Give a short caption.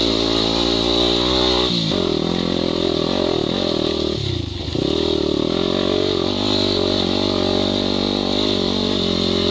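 Yamaha WR250 dirt bike's 250 cc single-cylinder four-stroke engine running under way.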